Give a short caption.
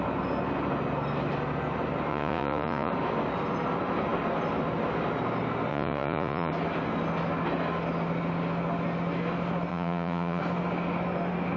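Aizu Railway AT500-type diesel railcar running between stations, heard from inside the cabin: a steady diesel engine drone over wheel-and-rail rumble.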